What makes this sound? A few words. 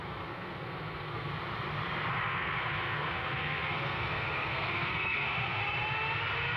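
jet airliner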